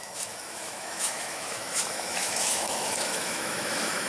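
Leaves and stems of a tomato plant rustling as it is brushed and pushed through, with a few soft clicks.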